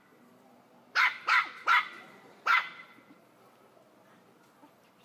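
Toy-breed puppy play-barking: four short, sharp barks in quick succession, the fourth a little apart from the first three.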